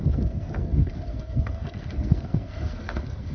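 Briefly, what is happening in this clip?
Wind rumbling on the microphone over a steady, slightly wavering hum, with scattered light clicks and rustles as a gill net is hauled hand over hand into a small outrigger boat.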